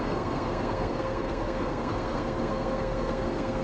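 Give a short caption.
YDM-4 metre-gauge diesel locomotive running steadily as it moves slowly up to couple onto the train, with brief high wheel squeals now and then.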